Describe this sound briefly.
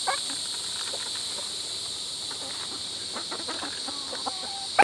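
Backyard hens clucking as they feed, in short scattered calls.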